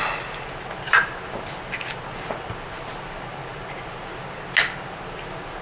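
A few light clicks and ticks of a brass .38 Special case and the Lee Loader's metal decapping parts being handled on a wooden block: one sharp click about a second in, a couple of faint ticks, and another sharp click near the end. The tail of the last hammer tap fades out at the start.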